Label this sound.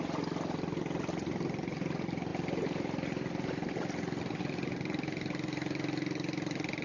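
engine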